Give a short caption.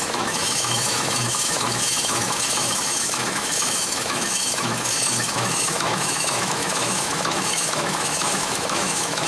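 Screw-making machines running in a steady, dense metallic clatter of rapid clicks, with the clink of small steel screws knocking together.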